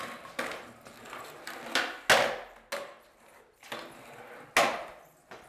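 Skateboard on a concrete floor: wheels rolling, with several sharp clacks of the wooden deck striking the floor. The loudest is about two seconds in, with another about four and a half seconds in.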